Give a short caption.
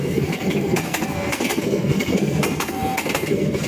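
A passenger train's coaches running past close by, wheels clattering over the rail joints over a steady rush of noise.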